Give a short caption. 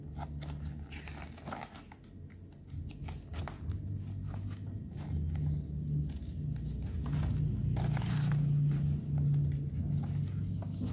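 Paper pages of a printed instruction booklet being handled and turned.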